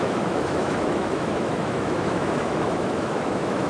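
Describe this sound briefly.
The Ursul mountain river running: a steady, even rush of water.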